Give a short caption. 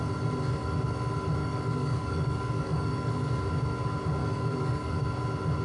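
Electric potter's wheel running steadily under a thrown clay piece: a constant low motor rumble with a faint steady whine above it.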